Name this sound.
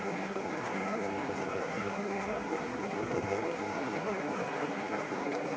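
stand mixer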